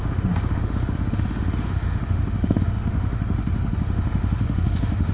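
Royal Enfield Continental GT 650's parallel-twin engine running at low revs with a steady, even pulsing beat as the bike slows toward a stop.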